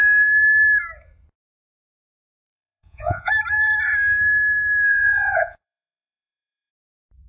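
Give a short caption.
Roosters crowing.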